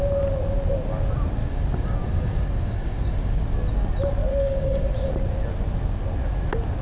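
Outdoor ambience: a steady low rumble with a few drawn-out calls from a bird or animal, about a second each, and a quick run of high bird chirps in the middle. A thin steady high whine runs underneath, and a single sharp click sounds near the end.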